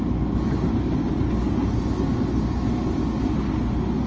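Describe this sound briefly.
JCB 3DX Super backhoe loader's diesel engine running steadily while digging a trench, with a few scattered sharp knocks and scrapes as the bucket works through stony soil.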